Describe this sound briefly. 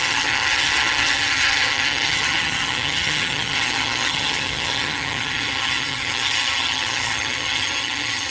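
John Deere tractor's diesel engine running steadily under load while pulling a disc harrow through soil.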